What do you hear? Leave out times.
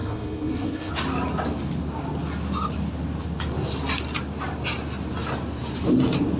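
Footsteps and scuffs on a bare concrete floor, a few sharper knocks among them, over a faint steady high-pitched tone.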